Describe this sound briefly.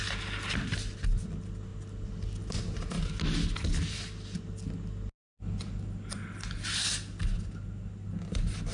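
Hand-work on leather and paper on a cutting mat: a craft knife scraping through leather, paper and tape rustling, and scattered knocks and thumps as pieces are handled, over a steady low hum.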